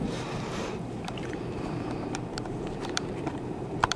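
Handling noise from a handheld camera being moved: a few small sharp clicks and rustles over a steady low background hum.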